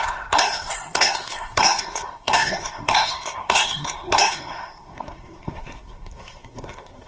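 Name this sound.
gunshots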